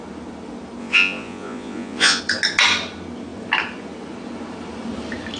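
African grey parrot making a handful of sharp clicking and clacking noises: one about half a second in, a quick run of four just past the middle, and a last one soon after.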